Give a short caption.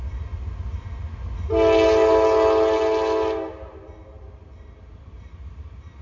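Freight locomotive's air horn sounding in chords.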